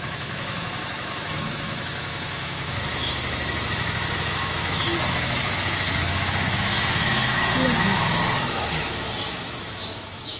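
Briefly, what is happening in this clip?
A motor vehicle's engine over steady outdoor background noise.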